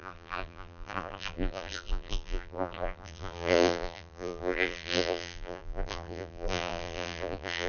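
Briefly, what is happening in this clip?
A person biting into and chewing pieces of braised pork belly (hong shao rou), with many short, irregular eating sounds throughout.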